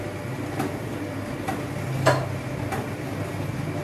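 Steady low hum with a few light clicks and taps, the hum growing a little louder about two seconds in.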